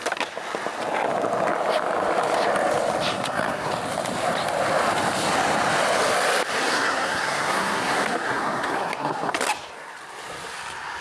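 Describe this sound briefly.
Skateboard wheels rolling over concrete ramps, a continuous rushing noise that swells and eases with the rider's speed. It is broken by several sharp clacks of the board and trucks striking the concrete and the bowl's lip.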